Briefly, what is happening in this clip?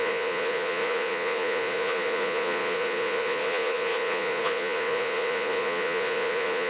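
Steady motor hum with one constant mid-pitched whine, unchanging throughout.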